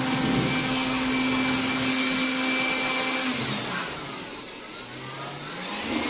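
Corded handheld power tool running with a steady whirring motor. A little over halfway through, its pitch and loudness drop as the motor slows, then rise back to full speed near the end.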